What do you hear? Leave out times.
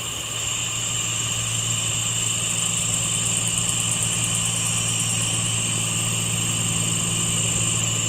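Crickets and other insects chirring steadily, with fast pulsing trills in the high range, over a faint low steady hum.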